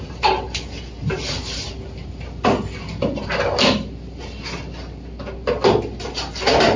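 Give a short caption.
An incense product pack being handled and opened: irregular rustles, crinkles and sharp clicks of the packaging.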